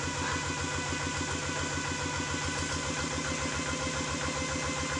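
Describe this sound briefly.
Kubota RD 85 DI 2S single-cylinder diesel engine running steadily through a tall upright exhaust stack, with an even firing beat.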